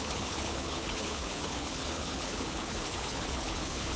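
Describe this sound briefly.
Recorded rain sound playing steadily as an even hiss with no breaks, the usual masking track of a subliminal. Faint short low tones flicker beneath it.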